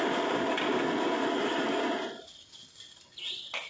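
Steady rushing noise from the gas burner under a wok of frying fried rice, which cuts off suddenly about two seconds in. A few scrapes and taps of a metal spatula against the wok follow.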